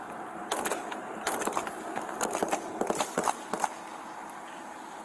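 Body-worn camera knocking and rubbing against the officer's gear and the car as he scrambles to cover: a quick irregular run of sharp knocks and clatter for about four seconds, then a steady hum of an idling vehicle.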